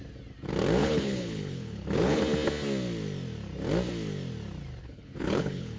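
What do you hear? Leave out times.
Aprilia Dorsoduro 900's 90° V-twin idling on the stand with repeated short throttle blips, first through the stock exhaust with catalyst.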